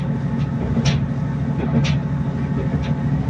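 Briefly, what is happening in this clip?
Diesel passenger train heard from inside the carriage while running: a steady low rumble of engine and wheels on rail.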